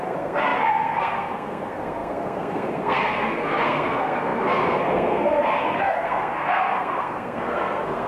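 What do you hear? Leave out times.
Staffordshire Bull Terriers barking over and over, several at once, so the barks overlap without a break.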